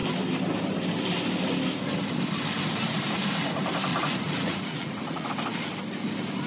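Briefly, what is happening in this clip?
Oxy-fuel cutting torch hissing steadily as its flame and oxygen jet cut through thick steel plate.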